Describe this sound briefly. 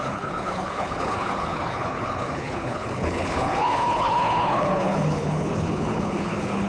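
Engines of old banger-racing stock cars, some towing caravans, running and revving as they race round the track.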